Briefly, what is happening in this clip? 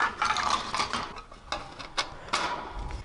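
A plastic food cup being handled against the wires of a birdcage: a run of sharp clicks and rattles of plastic on wire.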